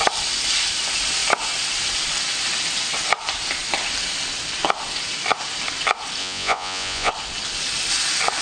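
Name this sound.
frying fish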